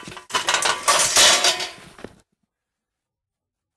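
Wire-mesh cage trap rattling and clinking as a bobcat is let out of it, loudest about one and a half seconds in, then cut off suddenly.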